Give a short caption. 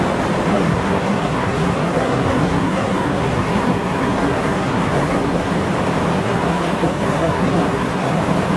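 Steady drone of a ferry under way, a low engine hum mixed with the rush of wind and sea water.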